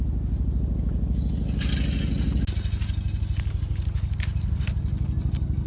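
An engine running at a steady low idle, a rapid low throb that shifts slightly partway through. A brief rustle comes about two seconds in, and a few sharp clicks follow later.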